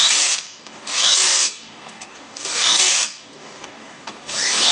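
Cordless drill run in four short bursts, its motor whine rising each time it spins up, driving bolts down into an automatic transmission valve body.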